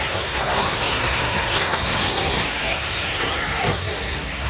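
Radio-controlled cars running, their electric motors giving high whines that rise and fall in pitch over a steady background rush.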